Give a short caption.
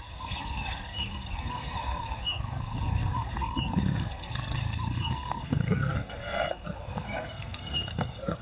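Lioness scraping dry grass and earth with her forepaws to bury the stomach of her kill.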